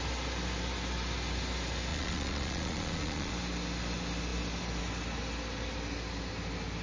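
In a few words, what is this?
car engine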